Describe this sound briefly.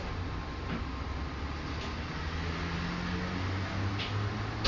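Interior of a 1961 Esslingen GT4 articulated tram running along the track: a steady low rumble with electric motor hum.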